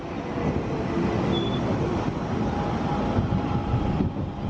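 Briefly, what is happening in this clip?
London Underground Central Line 1992 Stock train arriving at the platform and braking to a stop, its wheels running on the rails with a whine that falls in pitch as it slows.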